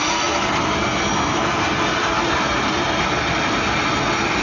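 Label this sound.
bandsaw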